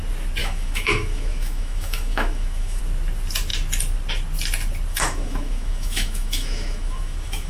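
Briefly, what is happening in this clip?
Sparse light clicks and taps, about eight in all.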